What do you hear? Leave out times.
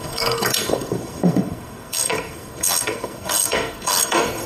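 Metal tools clicking and clinking irregularly against fittings and linkage in a truck's engine bay.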